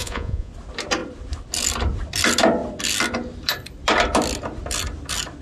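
Ratchet wrench clicking in short, irregular runs as it is swung back and forth, loosening the bolts on a bandsaw mill's wheel bracket.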